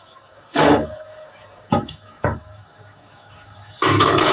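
Cookware clanking on a large cooking pot, a glass lid and a spoon knocking against it. A loud clank comes about a second in, two small knocks follow in the middle, and another loud clatter comes near the end. A steady high-pitched tone runs underneath.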